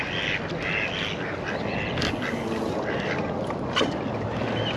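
Ducks quacking, a quick run of repeated calls in the first second and a half, then fewer calls, over a steady background hum. Two sharp clicks come about two and four seconds in.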